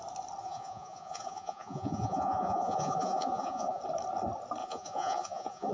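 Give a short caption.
Underwater sound of a scuba diver's regulator breathing.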